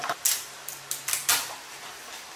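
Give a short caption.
Large kitchen knife chopping through raw sea crab shells on a wooden cutting board: irregular sharp knocks and cracks.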